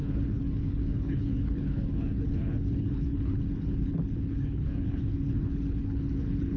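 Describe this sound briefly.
Boeing 737-800 with CFM56 engines in flight, heard inside the cabin: a loud, steady mix of engine hum and airflow.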